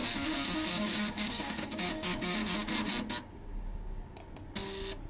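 A 3.5-inch floppy drive's head stepper motor, driven by an Arduino, buzzes out a fast riff of stepped notes with a gritty clicking edge. It stops about three seconds in, and a single short buzzing note follows about a second later.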